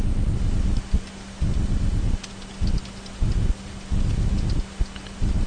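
Typing on a computer keyboard: scattered, irregular soft key clicks with dull low thumps, over a faint steady low hum.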